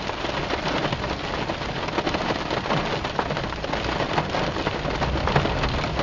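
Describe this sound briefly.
Heavy rain falling steadily through a thunderstorm.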